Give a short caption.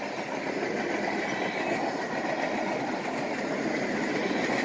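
Freight train of loaded flatcars rolling past, steel wheels clattering steadily over the rail joints, the level swelling and easing a little as the cars go by.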